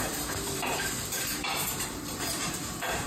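Four light clinks and clicks of dishes and utensils being handled, spaced out over a quiet room.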